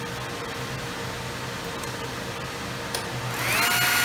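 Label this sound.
table saw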